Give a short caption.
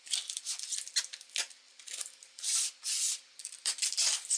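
A knife blade slicing and scraping along plastic packing tape on a cardboard box: a string of short, sharp, scratchy strokes in irregular runs with brief pauses between them.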